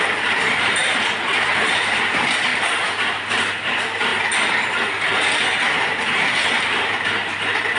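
Workshop machinery from a 25 kW induction forging machine running under load: a loud steady rushing and rattling noise over a constant low electrical hum, with scattered light clicks and clinks.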